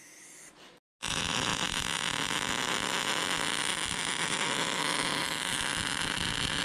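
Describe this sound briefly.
MIG welder arcing on the spider gears of a Land Rover rear differential in seven runs of steady crackle, each broken by a short pause. The gears are being welded solid to lock the rear diff.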